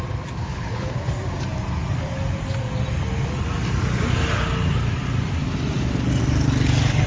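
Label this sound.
motorcycle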